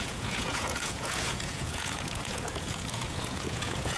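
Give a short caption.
Campfire crackling, with a wooden stick knocking and scraping among the burning logs as a clay-baked lump of meat is levered over.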